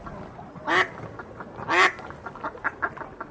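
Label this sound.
duck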